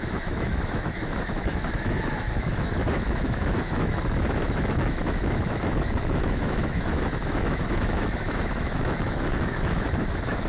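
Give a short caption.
Loud, steady noise of a pedal-powered race car at speed, heard from inside its shell: wind, tyre and road rumble and body rattle, overloading the on-board microphone.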